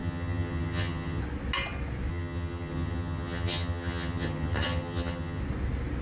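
Steel exhaust springs clinking against the exhaust pipe's hooks as they are stretched and hooked on with a spring-puller tool: a few sharp metallic clicks, the loudest and most ringing about one and a half seconds in.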